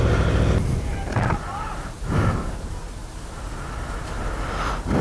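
Aprilia RSV4RR's V4 engine idling low, dying away within the first second, then a single sharp click. Near the end comes a short, loud rush of noise lasting under a second.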